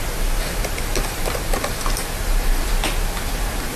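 Computer keyboard typing: a handful of irregular, scattered keystroke clicks.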